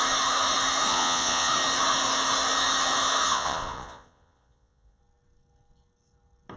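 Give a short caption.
Handheld hair dryer blowing steadily, heating transfer foil so it bonds to the purse's textured surface.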